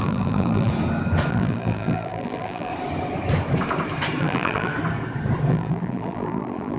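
Luas light-rail tram running along its track, heard from inside the cab: a steady low rumble of the running gear with a few sharp clicks from the wheels on the rails.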